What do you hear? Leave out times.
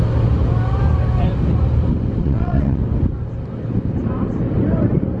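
Steady low engine drone aboard a passenger-and-car ferry, with wind buffeting the microphone.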